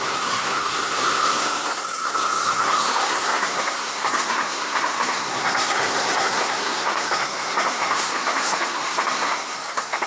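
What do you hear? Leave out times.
Diesel-hauled container freight train passing close by: steel wheels clattering over the rail joints as the flat wagons roll past.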